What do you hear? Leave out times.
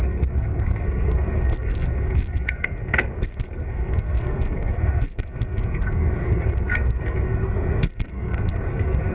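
Wind buffeting the microphone of a bicycle-mounted action camera while riding, a loud steady low rumble mixed with tyre noise on the pavement.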